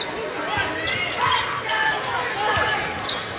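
Live basketball game sound on a hardwood court: the ball bouncing, short high sneaker squeaks and a steady crowd noise in a large arena.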